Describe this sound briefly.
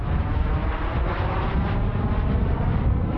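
Canadair CT-114 Tutor jets' turbojet engines passing, a loud steady rush with a whine that slides down in pitch as they go by.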